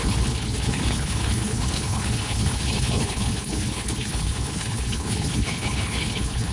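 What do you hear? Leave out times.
Breadcrumbed fish fillets sizzling steadily in hot oil in a frying pan.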